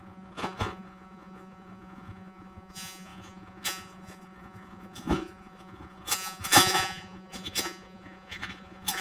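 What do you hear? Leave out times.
Kitchen clatter of pots, lids and utensils: scattered clinks and knocks.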